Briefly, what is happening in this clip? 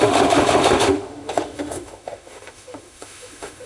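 Brother electric sewing machine stitching through leather.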